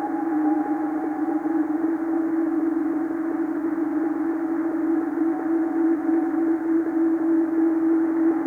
session at adhishakti residency - tubular bells on cassette
recording during a rainy week at adhishakti theater arts center - winter 2007-08